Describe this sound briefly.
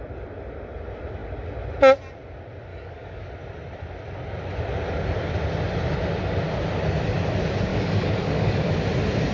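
Electric freight locomotive gives one short horn toot, the loudest sound.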